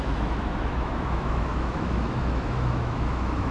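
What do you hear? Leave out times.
City street traffic: a steady rumble of engines and tyres.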